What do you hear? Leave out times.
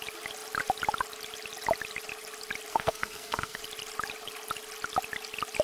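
A steady pure tone held over the sound of a small stream flowing, with many irregular drips of rain.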